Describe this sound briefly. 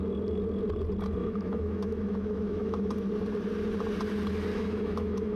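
Steady riding noise of a bicycle on the move: a constant low rumble and hum with scattered small clicks and rattles.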